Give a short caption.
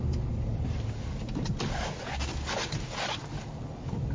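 Vehicle running, heard from inside the cab as it drives slowly over snowy road, with a low rumble and a few brief knocks and rustles.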